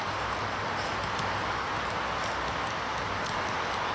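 Footballs being struck in a passing drill on a grass pitch: scattered short, sharp knocks, several within a few seconds, over steady outdoor background noise.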